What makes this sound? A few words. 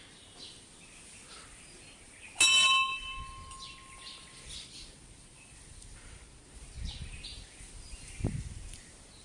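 bell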